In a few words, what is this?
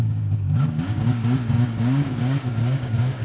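snowmobile engine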